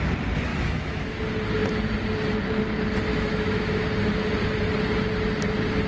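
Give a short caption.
Cabin noise of a Boeing 787-8 taxiing onto the runway, heard from a window seat beside the wing: a steady rumble of its Rolls-Royce Trent 1000 engines with a whining hum at two pitches.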